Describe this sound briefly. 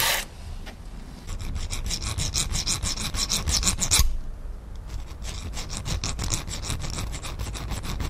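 Needle file rasping against the neck of a small porcelain perfume bottle, faint. It comes in runs of quick short strokes.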